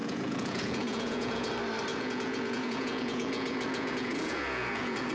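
Suzuki RM125 single-cylinder two-stroke dirt bike engine running steadily, with a brief dip and rise in pitch about four seconds in.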